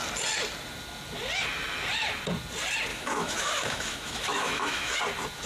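Coiled steel MIG gun liner being pulled out through the brass connector plug of the torch cable, scraping and rasping in a run of short uneven pulls with occasional squeaks.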